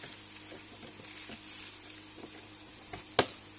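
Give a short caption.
Hard plastic parts of a basket rack knocking and clicking as they are handled and fitted together, in scattered single knocks.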